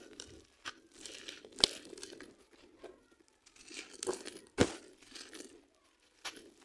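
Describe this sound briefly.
Dry, gritty sand-cement chunks crushed and crumbled by hand, a run of irregular crunching with grit falling, broken by several sharp cracks as pieces snap.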